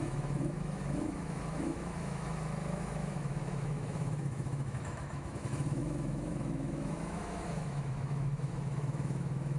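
Honda V45 Sabre's liquid-cooled 750 cc V4 engine running at low speed as the motorcycle is ridden slowly, its revs rising and falling a little.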